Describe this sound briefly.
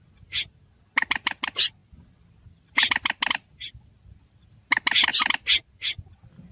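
Recorded wetland-bird calls of a moorhen and a snipe, played as a bird-trapping lure.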